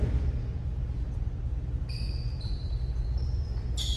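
Basketball game on a hardwood gym floor: a sharp ball-bounce impact at the start, then short high-pitched sneaker squeaks about two seconds in and again, louder, near the end, over a steady low hum of the hall.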